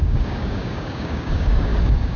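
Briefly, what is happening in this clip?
Strong gusty wind buffeting the microphone.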